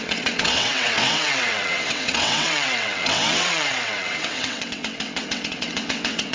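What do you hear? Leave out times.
Stihl MS271 two-stroke chainsaw running.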